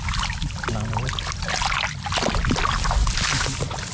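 Hands sloshing and splashing through shallow muddy water while groping for fish, in short irregular splashes.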